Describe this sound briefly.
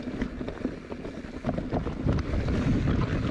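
Wind buffeting the microphone over rumbling tyre noise from a bicycle being ridden, rising and falling in gusts.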